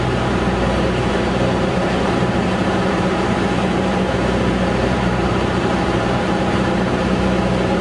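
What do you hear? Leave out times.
Continental O-200 four-cylinder engine and propeller of a 1969 Cessna 150J droning steadily, heard inside the cockpit in flight.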